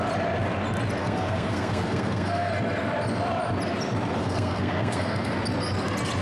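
Basketball being bounced on the court during a game, over the steady noise of a large crowd in a sports hall.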